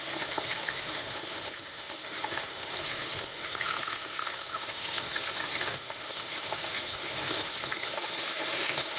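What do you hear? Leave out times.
Ragi-flour and masala-coated fish frying in hot oil in a pan: a steady sizzle with fine crackling.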